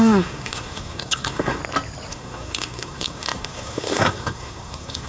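Close-up eating sounds: a person biting into and chewing a curried shrimp, with many small crunches and clicks. A short hummed vocal sound comes right at the start, and a louder, longer one near the end; each falls in pitch as it stops.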